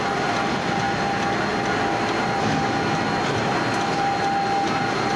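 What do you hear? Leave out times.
Steady din of forging-line machinery: a dense mechanical rumble at an even level, with a thin steady tone running through it and a few faint clicks, but no distinct hammer blows.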